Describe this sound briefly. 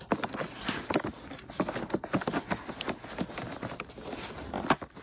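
Plastic sleeve crinkling and a cardboard box scraping as the box is worked out of a tight vacuum-sealed plastic wrap: a run of irregular crackles and small knocks.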